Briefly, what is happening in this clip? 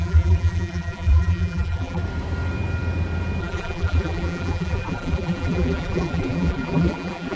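Freight train tank cars rolling past a grade crossing, a continuous rumble of wheels on the rails that swells several times, with the crossing's warning bell ringing steadily throughout.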